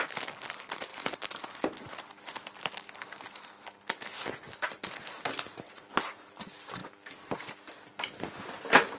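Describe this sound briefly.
Plastic wrapping on a pack of stiff A4 art card crinkling and tearing as the pack is opened and the sheets are pulled out and handled.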